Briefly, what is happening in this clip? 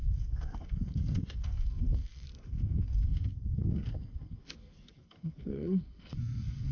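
Indistinct talk over a steady low rumble, with scattered short clicks.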